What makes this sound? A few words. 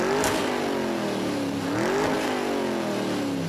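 car engine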